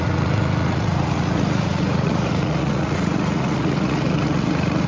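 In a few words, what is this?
lawn mower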